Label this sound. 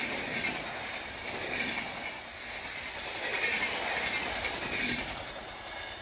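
train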